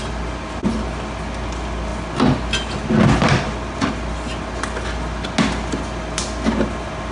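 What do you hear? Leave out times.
A hooked pry bar levering the lens off a 2008 Mercedes C300 headlight housing, breaking the heat-softened glue seal.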